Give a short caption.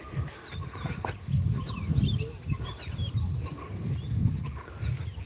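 Insects droning steadily at a high pitch.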